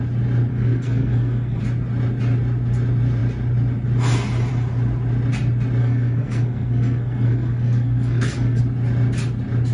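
Steady low hum of room tone, with a few faint, brief sounds of movement.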